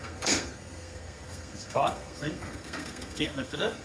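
A single sharp metallic click about half a second in as the retrofitted VW Jetta hood latch on the Chevelle hood is worked by hand.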